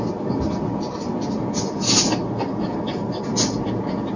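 Crispy deep-fried pork skin crackling as it is torn apart by hand and chewed. Several short scratchy crackles, the clearest about two seconds in and again about three and a half seconds in, over a faint steady hiss.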